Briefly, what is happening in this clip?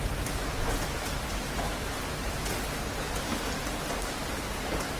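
Steady rain falling, with occasional close drops ticking.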